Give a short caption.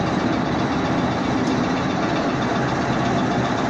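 Dried-apricot size-grading machine running: a steady, loud mechanical din from its conveyor and sorting screens carrying the fruit.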